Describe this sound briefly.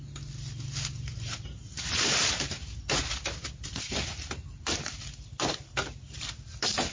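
Sugarcane being harvested by hand: irregular rustles, snaps and knocks of stalks and dry leaves being cut and stripped.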